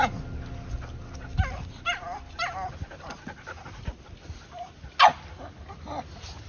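Dingo whining and whimpering in short wavering calls, with one much louder sharp yip about four and a half seconds in.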